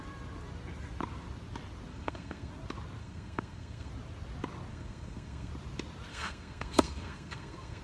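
A tennis ball bounced repeatedly on a sand-dressed artificial turf court as the server prepares, each bounce a short dull click about once a second. About six and a half seconds in comes a much louder sharp racket strike on the ball, then another hit a second later, with shoe scuffs on the sandy surface.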